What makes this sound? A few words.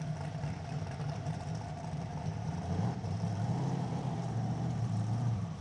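car engine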